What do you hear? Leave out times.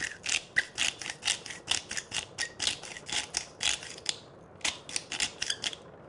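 Pepper mill grinding black peppercorns over a bowl.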